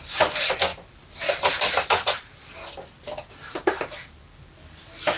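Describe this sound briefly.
Handheld eraser wiping a whiteboard: faint dry rubbing swishes in several separate bouts of strokes, with short pauses between them.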